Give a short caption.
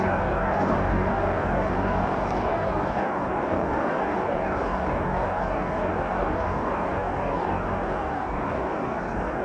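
Boeing 737-800's CFM56 turbofan engines running as the airliner rolls along the runway.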